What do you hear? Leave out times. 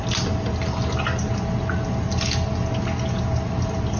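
Raw chicken pieces being laid by hand into a large pot of hot curry sauce: a few scattered soft wet plops and pops.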